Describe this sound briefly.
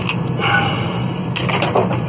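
Handling of hard plastic model parts: a steady low hum with small scattered ticks.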